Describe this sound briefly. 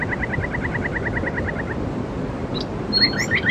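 Songbirds singing.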